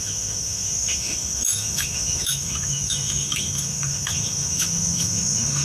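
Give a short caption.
Steady high-pitched chirring of insects, with scattered light clicks of chopsticks against bowls.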